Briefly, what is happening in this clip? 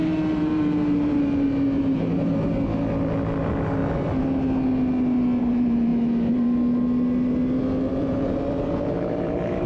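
Yamaha R6 sportbike's inline-four engine pulling and easing off.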